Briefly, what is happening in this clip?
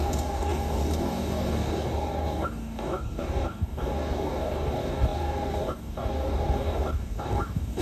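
Steady low drone of the Daihatsu Mira ES driving, heard from inside the cabin, cutting out briefly several times with faint short beeps during the dropouts.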